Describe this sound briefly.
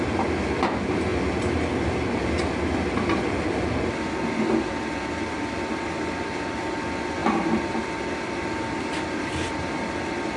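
Gas forge with an electric blower running.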